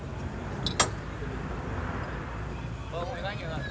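Off-road 4x4 engine running with a low, steady rumble as the vehicle crawls up a steep rocky slope. A single sharp knock comes about a second in.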